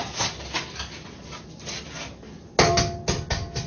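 Eggs being tapped and cracked on the rim of a stand mixer's stainless steel bowl: a few light clicks and taps, then a quick cluster of sharp knocks about three seconds in that set the metal bowl ringing briefly.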